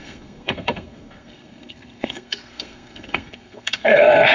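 Scattered light clicks and taps from hands handling the truck's dashboard trim, with a short louder sound near the end.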